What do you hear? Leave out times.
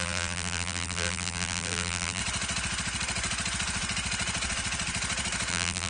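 Small 49cc four-stroke motorized-bicycle kit engine running steadily at idle, newly started after the build.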